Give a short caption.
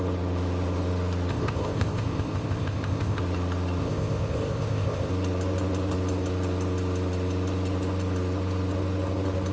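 Legends race car's carbureted four-cylinder motorcycle engine running.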